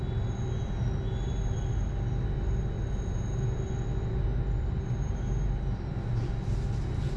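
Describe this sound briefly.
Singapore MRT train running, heard from inside the passenger carriage: a steady low rumble of wheels on rail with a constant thin whine.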